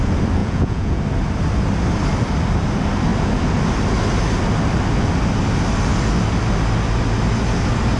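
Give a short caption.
Steady wind buffeting on an unshielded GoPro Session 5 microphone on a moving KTM Duke 125, with the bike's single-cylinder engine running underneath.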